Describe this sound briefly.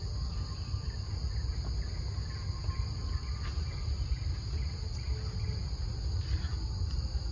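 Steady high-pitched chorus of insects such as crickets or cicadas, with a low rumble underneath.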